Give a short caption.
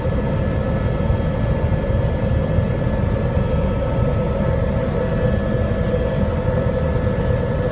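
Helicopter in steady flight, heard from inside the cabin: engine and rotor running as a loud, even low rumble with a steady hum and thin whining tones above it.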